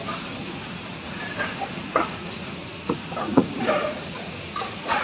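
Cloth-backed sandpaper rubbed by hand on a wooden chopping board: short scratchy strokes, with a few light knocks and clicks of hands on the board.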